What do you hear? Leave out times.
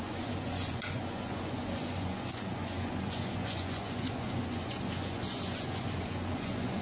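Hands in plastic gloves and a small metal utensil handling grilled chicken on flatbread over paper: soft rustling, light scrapes and scattered small clicks, over a steady low hum.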